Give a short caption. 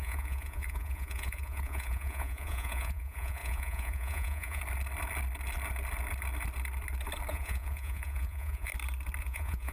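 Steady low rumble of wind buffeting a GoPro's microphone as a mountain bike rides a leaf-covered dirt trail, with the crunch and rattle of the tyres and bike over the ground.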